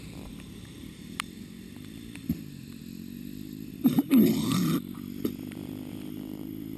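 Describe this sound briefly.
Dirt bike engine idling steadily.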